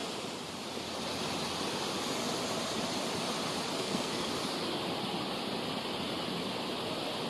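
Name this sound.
flowing water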